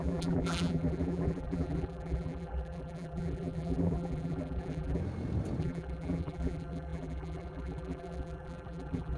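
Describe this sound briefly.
A fishing boat's engine runs with a steady low drone, under irregular soft thumps and a few sharp clicks of galley work.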